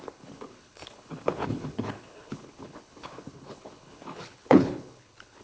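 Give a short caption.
Razor knife cutting and sawing through a rubber-and-nylon insulated winter boot, with scraping and rustling as the boot is pulled and turned on a table. Two sharp knocks stand out.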